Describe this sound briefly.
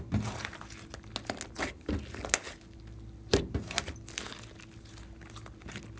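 Hands squishing, squeezing and stretching a large mass of glossy slime, giving irregular sticky pops and crackles.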